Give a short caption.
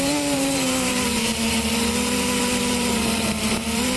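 Quadcopter's four brushless motors spinning 10x5-inch propellers, heard from the camera on the frame.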